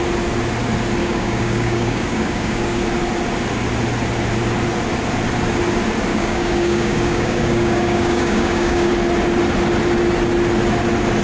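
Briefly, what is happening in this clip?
Steady hum of a powered-up, stationary MTR A-Train's air-conditioning and auxiliary equipment.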